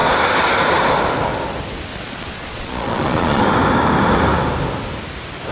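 A woman's slow, quiet breathing, as of someone asleep, close to the microphone: three long breaths a few seconds apart.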